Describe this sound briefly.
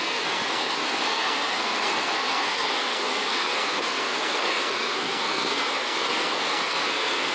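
Steady rush of water pouring over a small cascade on a canal.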